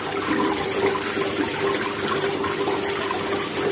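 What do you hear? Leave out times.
Water pouring and trickling down an artificial rock waterfall fountain into its basin, a steady splashing.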